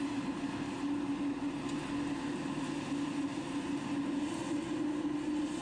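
A 75,000 BTU forced-air propane heater running just after lighting: its electric fan and burner make a steady, even drone with a hum underneath.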